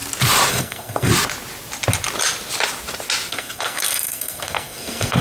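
Scattered light clicks, knocks and short scrapes of workbench handling: wood shavings brushed off a timber block by a gloved hand, and a cordless hammer drill set down on the bench.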